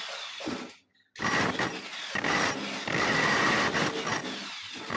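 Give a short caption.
Electric demolition hammer chiselling a channel into a plastered masonry wall for concealed wiring, a loud harsh hammering.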